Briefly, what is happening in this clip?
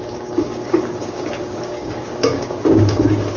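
Chicken in tomato sauce simmering and bubbling in a pan while a wooden spatula stirs through it, with a few light knocks of the spatula against the pan.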